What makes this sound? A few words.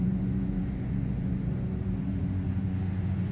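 engine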